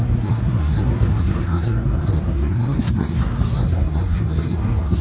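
Background insects chirping: a steady high trill with a fainter, even chirp about four times a second, over a low rumble.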